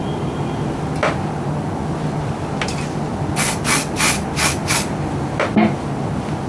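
A comb backcombing (teasing) a section of hair: five quick, short rasping strokes in about a second and a half. There is a sharp click before them and two sharp clicks just after.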